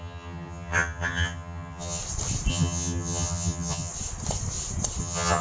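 White sesame seeds being stirred in a dry metal kadai as they roast, with the spatula scraping the pan and the grains rattling against the metal. There are a couple of knocks about half a second in, then a steady scratchy rustle full of small clicks.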